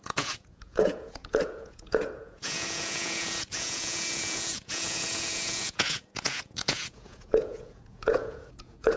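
Ignition coils being pulled out of the spark plug tubes of a Ford 2.7 EcoBoost V6, each letting go with a hollow pop: three pops early on and three more near the end. Between them, a cordless power tool runs in several short bursts of about a second each, backing out the coil bolts.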